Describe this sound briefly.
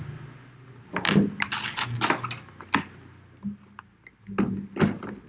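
Computer keyboard being typed on in three quick bursts of key clicks, with short pauses between them.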